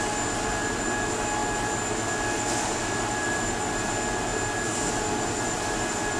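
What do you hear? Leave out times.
Steady drone of workshop machinery in a large metal-fabrication hall, with high steady whines over it and a few faint clanks.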